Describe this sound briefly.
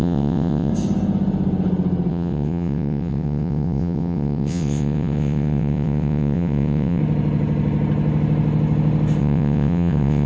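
Supercharged and turbocharged two-stroke Detroit Diesel engine of a 1980 Silver Eagle bus pulling a boat trailer.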